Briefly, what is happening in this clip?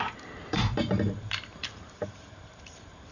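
Handling noise as a small frosted glass candelabra bulb is screwed into a plastic candle socket base.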